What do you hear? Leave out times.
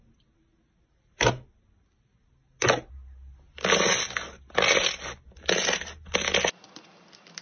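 Slime being pressed and broken by hand.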